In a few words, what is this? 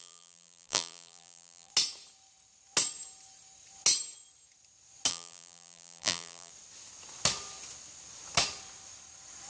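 sword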